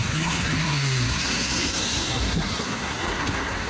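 Steady hiss of rain and wind on the microphone, with faint distant shouts from players on the field. A low hum rises briefly in the first second.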